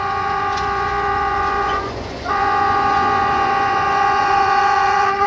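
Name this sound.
locomotive horn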